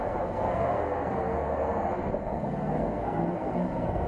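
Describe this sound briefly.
Off-road 4x4 engines running and revving as the vehicles drive through mud.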